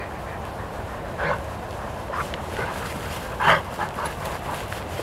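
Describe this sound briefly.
Great Pyrenees dogs making short vocal sounds as they play together: a few brief separate sounds.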